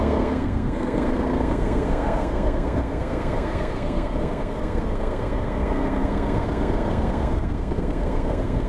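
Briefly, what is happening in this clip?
Suzuki DR650's single-cylinder four-stroke engine running while the bike is ridden, its note rising and falling, over a steady low rush.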